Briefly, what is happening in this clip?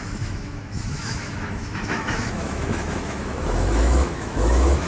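Demolition machinery.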